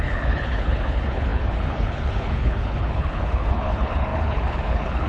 Berlin, Littenstr., courtyard
Berlin, Littenstr. courtyard, sounds and echos of the christmas fun fair vis-a-vis.
(tech note: SD702, NT1a A-B 60cm)
Berlin, Germany, 22 December 2011